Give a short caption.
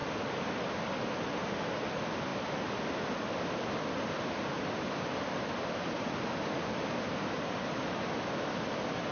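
River rapid pouring over a rock ledge, its churning whitewater making a loud, steady rushing noise with no break.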